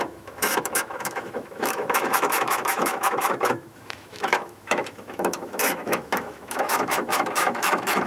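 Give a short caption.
Socket ratchet clicking in quick runs as the small bolts holding a starter solenoid to the inner fender are turned, with scattered knocks and rattles of metal parts being handled.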